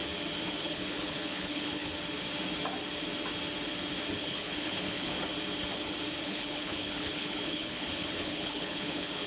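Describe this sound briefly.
Koch UNIFLEX select.line point-to-point drilling machine running through its panel drilling cycle. Steady rush of dust-extraction air with a constant low hum and a high whine, unchanging throughout.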